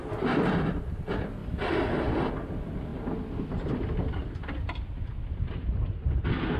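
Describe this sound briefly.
Ford F-250 pickup with a V-plow running as it backs down a driveway.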